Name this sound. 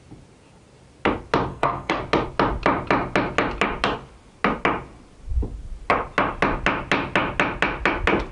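hammer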